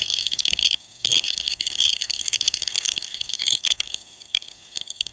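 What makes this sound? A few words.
foil duct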